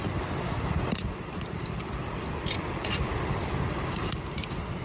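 Small campfire of split kindling burning in a steel fire ring: a steady rush with scattered sharp crackling pops, the loudest about a second in.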